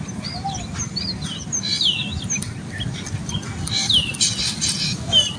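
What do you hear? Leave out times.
Birds chirping and calling over a faint outdoor background.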